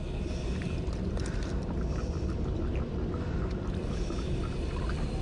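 Steady low rumble of wind and sea water against the rocks at the shoreline, with a few light clicks scattered through it.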